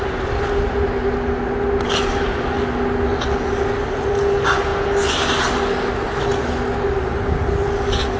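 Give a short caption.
Steady mechanical hum of an indoor ice rink, with a few short scrapes of figure skate blades on the ice scattered through it.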